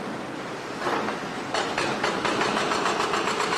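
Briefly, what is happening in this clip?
Excavator-mounted hydraulic rock breaker hammering rapidly and evenly over the excavator's running engine.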